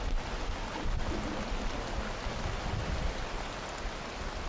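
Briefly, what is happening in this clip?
Steady rain falling.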